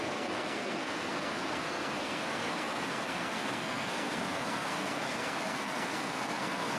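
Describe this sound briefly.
A steady, even rushing noise with no separate sounds in it.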